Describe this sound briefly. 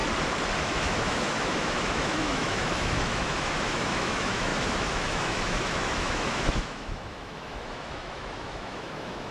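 Kanarra Creek rushing over rocks and a small cascade close by, a loud, even rush of water.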